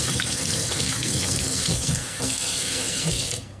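Kitchen faucet running into a stainless steel sink, the stream splashing over a hand held under it. The water shuts off suddenly about three and a half seconds in.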